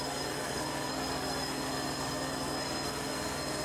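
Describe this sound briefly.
Electrolux EWF9042R7WB front-loading washing machine spinning steadily with a light load: an even motor whine with a low drum hum, holding one speed throughout.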